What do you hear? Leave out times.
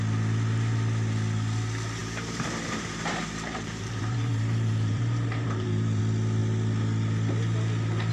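Tata Hitachi mini excavator's diesel engine running steadily with a low hum while the boom and bucket work.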